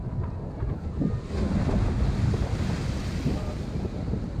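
Sea waves breaking and washing over jetty rocks, with wind buffeting the microphone; a wave crashes and hisses from about one and a half seconds in.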